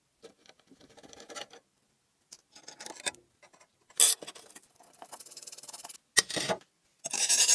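Metal hand tools scraping and picking at heavily rusted steel parts in short separate bursts with abrupt silences between. Starting about a second before the end, a wire brush scrubs rust off a steel blade in quick rhythmic strokes; this is the loudest part.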